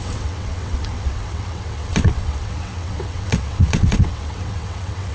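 A few sharp clicks from computer input: one about two seconds in, then a quick run of four between three and a half and four seconds, over a low steady hum.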